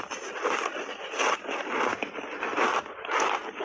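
Refrozen shaved ice coated in matcha powder being chewed close to a clip-on microphone: crunching over and over, about two to three crunches a second.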